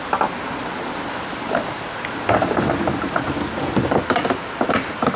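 Tall reeds and grass rustling and scraping against a plastic kayak hull as the bow pushes into them. A scatter of irregular crackles and scrapes, sparse at first and busier from about two and a half seconds in, over a steady faint hiss.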